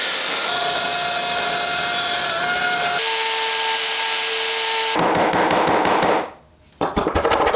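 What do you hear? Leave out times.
Bosch electric router whining at high speed as it cuts wood, its pitch changing between clips.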